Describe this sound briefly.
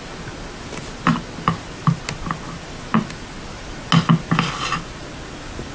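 Hard plastic toy parts of a Play-Doh playset clicking and knocking as they are handled: a handful of light taps.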